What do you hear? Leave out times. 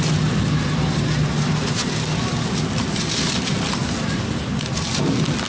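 Hands squeezing and crumbling dry, dusty baked clay dirt in a steel bowl: a steady gritty crunching and rustling, broken by a few sharper cracks as lumps break.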